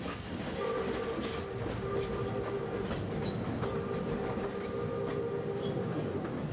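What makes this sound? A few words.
steam train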